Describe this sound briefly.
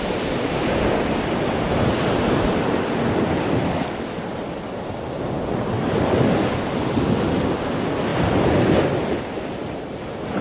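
Ocean surf breaking and washing in, with wind buffeting the microphone; the rushing noise swells and eases a few times.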